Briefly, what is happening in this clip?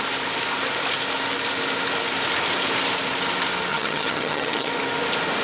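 Steady din of fish-processing machinery and conveyor belt aboard a factory trawler, with running water and a constant hum and faint rattling ticks.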